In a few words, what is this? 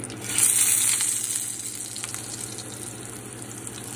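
frying pan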